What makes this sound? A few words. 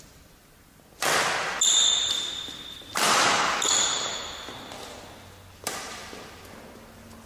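badminton racket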